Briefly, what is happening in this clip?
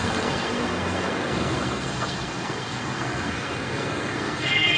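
Steady outdoor town ambience with distant road traffic, heard as an even hiss.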